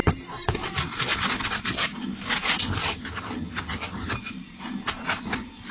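A cloth rubbing along the chrome-plated hoop of a Yamaha Recording Custom 9000 snare drum as it is polished. The metal hoop gives small clicks and knocks as it is handled, with one sharp click a little before the middle.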